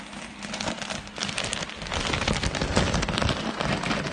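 Loose coco fiber substrate pouring from a bag into a glass tank, a dense grainy rustle that builds up and is loudest in the middle.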